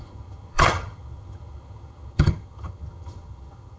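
Scattered computer keyboard keystrokes: a sharp, loud one about a second in, then three softer ones spaced apart.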